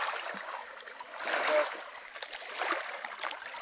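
Water splashing and swishing as a hand landing net is swept through shallow river water around a wading man's legs, in several swells, the loudest about one and a half seconds in.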